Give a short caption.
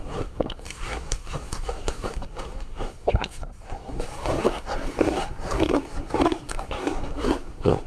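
Close-up crunching and chewing of frozen shaved ice: pieces of the ice block are bitten off and ground between the teeth in a rapid, continuous run of crisp crunches.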